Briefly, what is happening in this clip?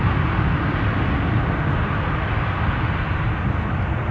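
Boeing 777-300ER's GE90 jet engines running during the landing rollout, a steady rumble that fades as the airliner moves away down the runway.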